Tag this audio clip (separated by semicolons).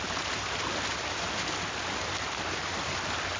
constant; park; splash; water; Water-fountain